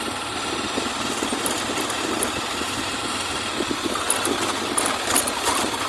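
Honda Twister motorcycle's single-cylinder engine running steadily at low speed as it rolls slowly along. A few light, sharp clicks come about four to six seconds in.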